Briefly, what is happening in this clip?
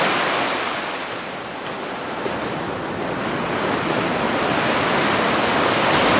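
Sea surf breaking and washing on the shore.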